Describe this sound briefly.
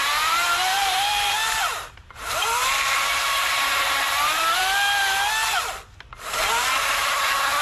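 Wild Badger 40V brushless electric chainsaw cutting through a log.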